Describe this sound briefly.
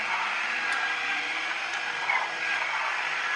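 Small electric motor driving a clear plastic Haynes HM04R model four-cylinder engine, turning its crankshaft, camshaft and rockers.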